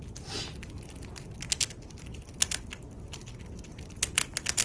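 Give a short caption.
A Siberian chipmunk chewing and gnawing a piece of food held up close.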